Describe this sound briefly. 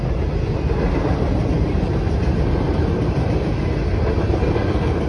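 CSX mixed freight train of tank cars, hoppers and boxcars rolling past at speed: a steady rumble of steel wheels on rail with clickety-clack over the rail joints, swelling a little now and then as cars go by.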